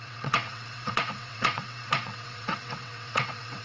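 Knife chopping a jalapeño on a cutting board: sharp knocks of the blade striking the board, about two a second.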